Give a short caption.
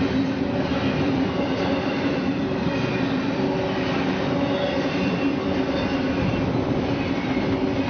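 Double-stack intermodal train's container well cars passing close by, their steel wheels rolling on the rails in a steady, unbroken rumble with a few steady ringing tones above it.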